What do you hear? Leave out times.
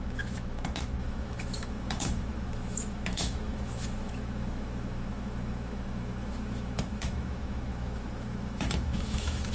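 Scattered faint clicks and taps of trading cards in plastic holders being handled and set down on a table.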